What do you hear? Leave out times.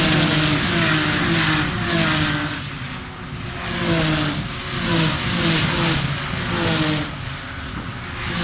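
A stream of Ginetta GT race cars accelerating past at full throttle, engines revving up again and again through the gear changes.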